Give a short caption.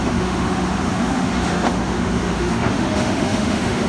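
JCB 3DX backhoe loader's diesel engine running steadily under load as the backhoe digs, with a few faint knocks from the working arm and bucket.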